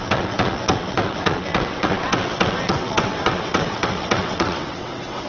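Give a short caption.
Power hammer striking a red-hot steel axe blank held in tongs, forging it.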